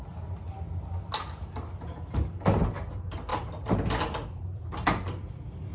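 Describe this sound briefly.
A room door being opened and shut, with several knocks and clicks of the latch and handle.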